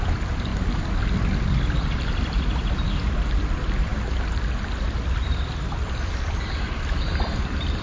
overath, immekepplerteich, small bridge, bells - overath, immekepplerteich, small bridge, bells 02
früher abend, auf brücke über kleinem fluss, wasserplätschern, flugzeugüberflüge (anflugschneise flghf köln/ bonn), kirchglocken, strassenverkehr
soundmap nrw - social ambiences - sound in public spaces - in & outdoor nearfield recordings